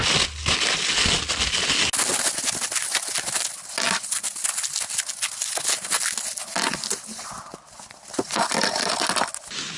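Clear plastic cling film crinkling and tearing as it is peeled off freshly glued wooden blocks, in irregular crackles with a short lull about three-quarters of the way through.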